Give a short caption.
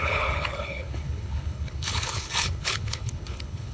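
Light wooden clicks and knocks as a yucca spindle and hearth board are handled and set in place for a friction fire, over a low steady rumble of wind.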